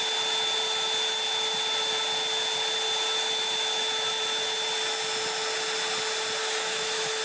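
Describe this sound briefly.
Fireball V90 CNC router's spindle running steadily with a constant high whine as its fine bit drills a copper-clad circuit board.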